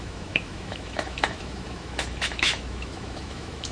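Three quick spritzes from a fine-mist pump spray bottle of energizing face mist, a little past halfway, with faint clicks of the bottle being handled before them.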